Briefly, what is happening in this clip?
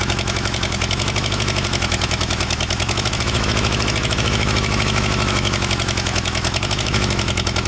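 Gehl 4400 skid steer's gasoline engine running steadily while driving, with a slight miss: one cylinder fires only now and then after the engine was flooded, and the operator thinks it may need a new spark plug.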